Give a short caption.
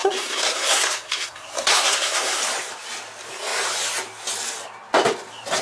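Cardboard boxes being handled and opened: flaps scraping and rustling, broken by sharp knocks.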